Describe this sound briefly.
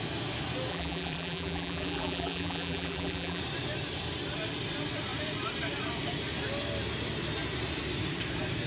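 Steady roar of a busy roadside street stall, with the background chatter of a crowd and street traffic.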